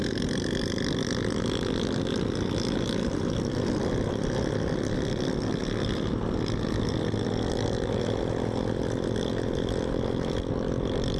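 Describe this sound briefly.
Scooter engine running under way while riding, its pitch rising and falling with the throttle, with wind rushing over the onboard microphone.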